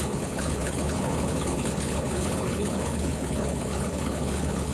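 Ford F-350 truck engine idling steadily, cold and warming up after its first start following a tune-up, with a water pump that sounds like it's got rocks in it.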